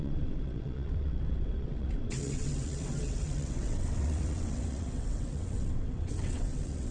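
Volgabus-5270.G2 city bus with a natural-gas (LNG) engine, running with a steady low rumble. About two seconds in, a sudden loud hiss of compressed air from the bus's pneumatic system starts and lasts about four seconds before cutting off.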